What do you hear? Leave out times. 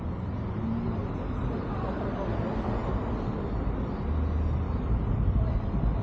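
Car driving through city traffic.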